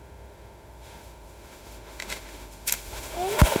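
About two seconds of faint outdoor quiet, then rustling and small knocks of a handheld phone being moved through grass. Near the end comes a sharp thump of handling on the microphone, the loudest sound.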